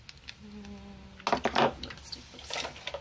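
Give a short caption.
Plastic makeup packaging being handled.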